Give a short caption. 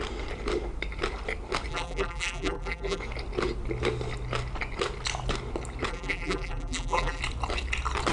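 Close-miked chewing of spicy green papaya salad with rice noodles: a dense, continuous run of wet, crisp crunching bites.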